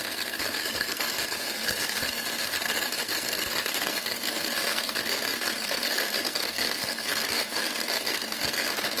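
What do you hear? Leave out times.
24-volt battery-powered DC mixer grinder running steadily, its steel blade grinding a dry powder in a small stainless steel jar: a steady high motor whine over an even hiss.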